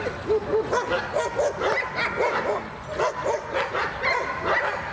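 Dog barking excitedly in short, high calls in quick succession, without a break.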